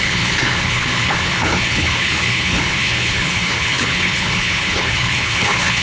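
FlashForge Finder 3D printer running with a steady low hum and hiss, and a few faint ticks. A short knock comes right at the start.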